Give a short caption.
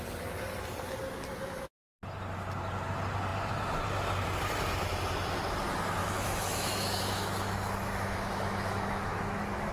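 Street traffic noise.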